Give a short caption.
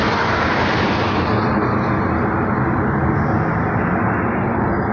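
Road traffic at night: a car passing close by.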